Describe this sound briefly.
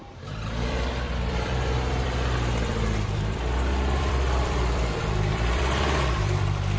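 An off-road 4x4's engine revving hard under load as it drives through a deep muddy water hole.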